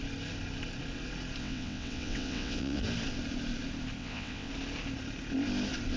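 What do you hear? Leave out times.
Enduro dirt bike engine running under a rider on a rough gravel track, heard from a helmet camera, its pitch surging up and falling back several times as the throttle is opened and closed.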